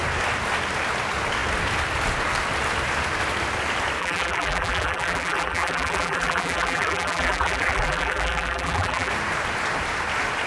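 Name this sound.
audience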